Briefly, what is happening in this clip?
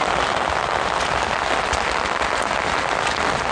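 Heavy rain falling steadily on an open umbrella overhead and on the ground around it.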